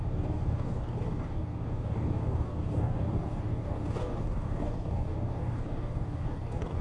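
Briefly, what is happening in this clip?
Touring motorcycle engine running steadily at road speed.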